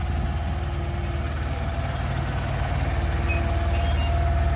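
A heavy delivery truck with a truck-mounted crane, its engine running steadily with a thin steady whine over it. Near the end there is one short, sharp burst of noise.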